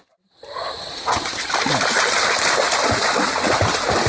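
Hounds wading and splashing in a shallow creek, with the water running. The sound drops out briefly just after the start.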